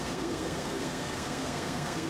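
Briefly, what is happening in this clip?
Airport people-mover train standing at a station with its doors open: a steady rumble and hum of the car and station.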